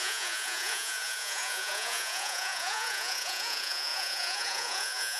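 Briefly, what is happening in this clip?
Several radio-controlled off-road buggies' small high-revving engines, overlapping and constantly rising and falling in pitch as they accelerate and ease off around the track.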